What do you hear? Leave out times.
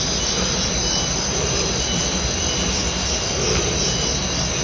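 Steady high-pitched chorus of insects, several shrill tones held without a break over a faint background hiss.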